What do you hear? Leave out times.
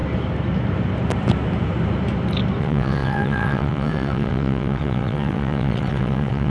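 Steady low drone of a ship's engines.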